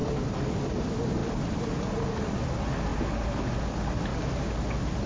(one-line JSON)
{"title": "lemmer, vuurtorenweg: marina - the city, the country & me: marina", "date": "2011-06-21 11:09:00", "description": "lapping waves, wind blows through sailboat masts and riggings\nthe city, the country & me: june 21, 2011", "latitude": "52.84", "longitude": "5.71", "altitude": "1", "timezone": "Europe/Amsterdam"}